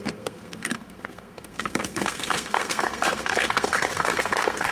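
A small crowd applauding. A few scattered claps at first, then many hands joining in about two seconds in, into steady clapping.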